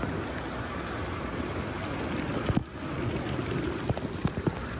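Churning, splashing water-park pool water heard from right at the surface, a steady rain-like hiss of spray and chop. The level dips briefly a little under three seconds in, and scattered sharp splashes and drips tick through the second half.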